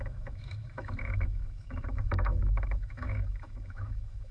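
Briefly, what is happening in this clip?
Small wooden outrigger canoe (bangka) rocking on the open sea: a low, uneven rumble of wind and water against the hull, with irregular knocks and clicks from the boat and the handline being worked.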